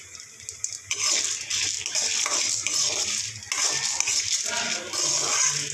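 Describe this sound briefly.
Steel ladle stirring and scraping lentils and dried red chillies around an aluminium kadai as they roast in a little oil, the grains rattling over the metal.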